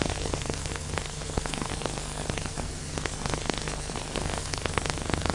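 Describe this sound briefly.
Steady crackling hiss with a faint low hum underneath: the surface noise of an old recording or film soundtrack.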